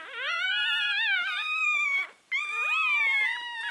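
Newborn West Highland White Terrier puppies, a few hours old, crying: two long, high, wavering squeals with a short break about two seconds in.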